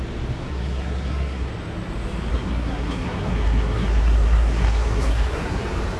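Street traffic: a steady rumble of passing vehicles, swelling louder for a couple of seconds about midway through.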